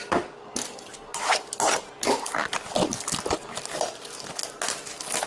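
Plastic packaging of trading card product being crinkled and torn open: an irregular run of sharp crackles and rips.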